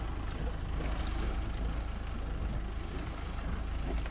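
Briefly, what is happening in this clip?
Steady low rumble of wind buffeting the microphone on a small open boat at sea.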